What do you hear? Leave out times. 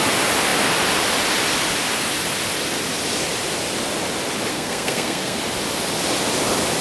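Ocean surf breaking on a sandy beach.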